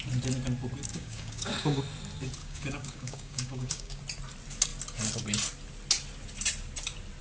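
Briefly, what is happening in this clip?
Scattered clinks, taps and scrapes of plates, bowls and glasses as a meal is eaten by hand, with a few brief low voices.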